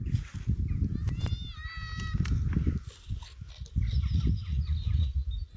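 Wind buffeting the microphone in gusts, with a short animal call lasting about a second, about a second in.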